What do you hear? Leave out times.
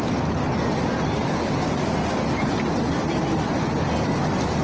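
Steady low rumble of city background noise.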